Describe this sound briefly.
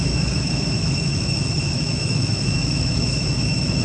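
Steady high-pitched drone of insects, two even tones held throughout, over a loud steady low rumble.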